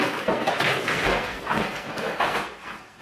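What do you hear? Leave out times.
Groceries being handled and put away: plastic packaging and bags rustling, with light knocks and clatter at the cupboard.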